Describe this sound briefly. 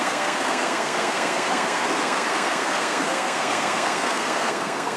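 Steady rush of a shallow mountain creek running over rocks.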